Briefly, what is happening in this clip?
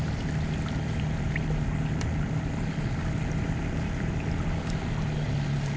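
A distant motor drones steadily at a low pitch.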